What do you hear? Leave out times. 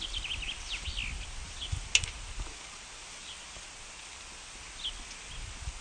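Small birds singing.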